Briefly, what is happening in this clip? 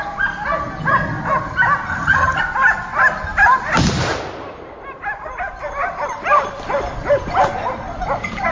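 A pack of hunting hounds baying and yelping in a continuous chorus on a wild boar.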